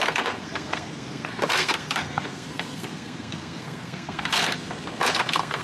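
Small boat engine running steadily, with several short, loud bursts of noise on top at irregular intervals.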